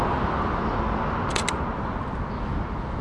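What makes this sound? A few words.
camera shutter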